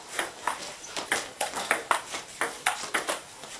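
Table tennis rally: a ping-pong ball hit quickly back and forth, its clicks on the paddles and bounces on the table coming about three to four a second.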